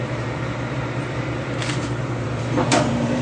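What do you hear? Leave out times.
Vintage Sharp Carousel solid-state microwave oven running, a fairly quiet steady hum.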